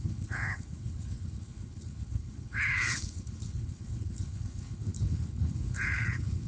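A crow cawing three times, a few seconds apart, the middle call the loudest and longest, over a steady low rumble of wind on the microphone.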